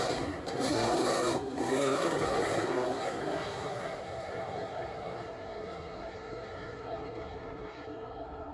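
Drag-racing car's engine at full throttle on the strip. Its note breaks briefly twice in the first two seconds, then fades steadily as the car pulls away.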